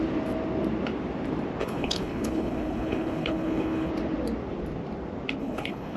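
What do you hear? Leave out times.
Small birds pecking or tapping on a hard surface: scattered sharp clicks at irregular intervals.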